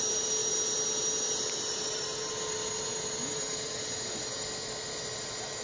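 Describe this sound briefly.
RCA TPR-10 portable quadruplex 2-inch video tape recorder running.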